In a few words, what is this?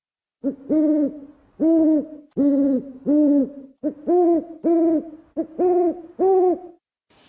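owl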